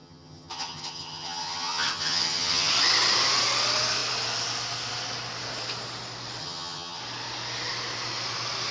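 RC car's motor whining as the car sets off, starting suddenly about half a second in and rising in pitch as it speeds up, then running on steadily at speed.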